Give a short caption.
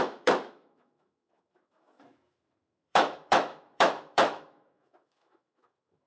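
Handgun fired in quick strings during a practical-shooting course of fire.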